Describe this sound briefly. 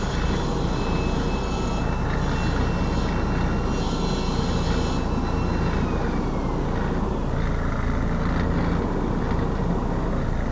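Scania 124L 420's straight-six diesel running at low revs as the truck creeps along, heard from inside the cab.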